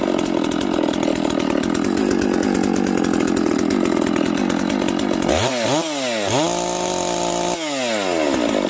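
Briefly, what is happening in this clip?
Farmertec Holzfforma G660 92 cc two-stroke chainsaw, freshly cold-started, being revved.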